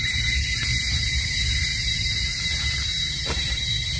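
Steady high-pitched insect drone. Near the end comes a sharp crunch, as from a step or the basket on dry leaf litter.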